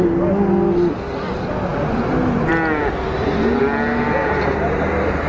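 A herd of beef cattle mooing, many calls overlapping one after another, over the steady low sound of a vehicle engine running. A box truck passes close by near the end.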